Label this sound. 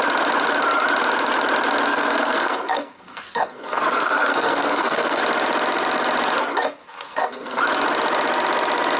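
sewing machine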